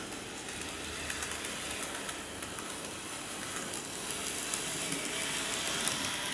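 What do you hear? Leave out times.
N-gauge model train with a TOMIX TM-14 power unit running on track.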